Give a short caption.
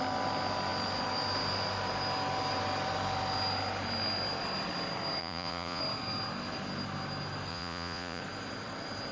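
Large-scale radio-controlled tandem-rotor model helicopters, replicas of the CH-113 Labrador, hovering low and setting down.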